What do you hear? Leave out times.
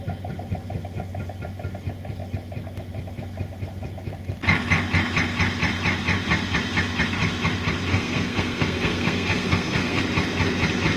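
An engine running with a fast, steady pulsing beat over a low hum.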